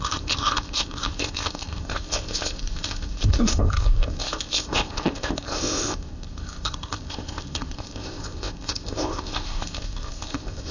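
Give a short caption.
A person biting and chewing a grilled giant octopus tentacle: many small wet clicks and crackles of chewing.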